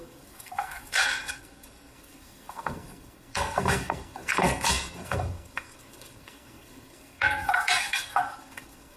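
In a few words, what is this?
cookware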